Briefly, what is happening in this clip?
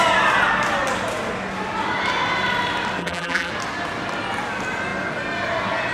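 Badminton rally in a sports hall: sharp racket strikes on the shuttlecock, high squeaks of shoes on the court floor, and voices in the hall.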